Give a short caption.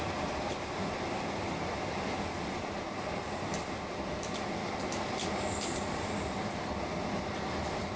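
Running noise of a Roslagsbanan X10p narrow-gauge electric train heard from inside the car while under way: a steady rumble of wheels on rail.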